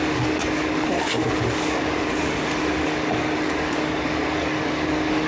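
A steady machine hum with a constant tone throughout, with a few light clicks of handling as rubber bands are put around a cheesecloth-wrapped filter cartridge.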